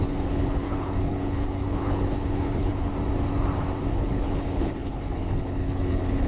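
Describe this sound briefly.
Yamaha YZF1000R Thunderace's inline-four engine running under way, with heavy wind rush over the microphone.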